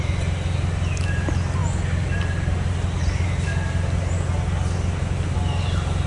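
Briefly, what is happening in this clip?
Outdoor ambience: a steady low hum under many short, high, falling chirps of birds.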